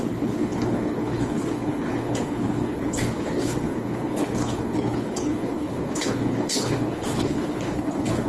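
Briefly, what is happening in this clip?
Eating rice and oily side dishes by hand: scattered small, wet clicks and smacks of chewing and fingers working the food, over a steady low hum.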